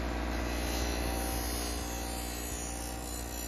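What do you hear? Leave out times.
Ryobi bench grinder motor running with a steady hum while the edge of a long aluminium strip is held against its wheel to smooth it.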